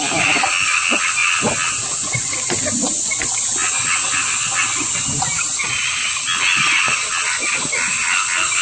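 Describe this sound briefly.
Chickens clucking over a steady high-pitched drone.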